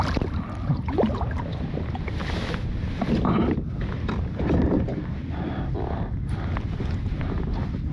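Water lapping against a plastic fishing kayak's hull, with wind on the microphone and a few short knocks and rustles of gear being handled, the loudest about three and four and a half seconds in.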